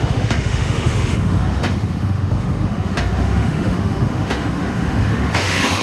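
Yamaha R15 V3's single-cylinder engine running as the motorcycle rides off, with a steady low rumble of engine and wind on the microphone. Near the end the wind hiss gets much louder.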